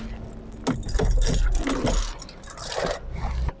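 A bunch of car keys jangling at the ignition, a handful of light metallic clinks. A low rumble sits underneath and stops shortly before the end.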